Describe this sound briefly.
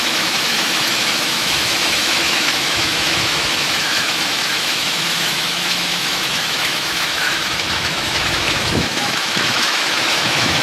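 Crushed stone pouring out of a steel tipper semitrailer's raised body: a steady rushing hiss of gravel sliding and spilling onto the heap. The truck's diesel engine runs underneath, driving the tipping hydraulics.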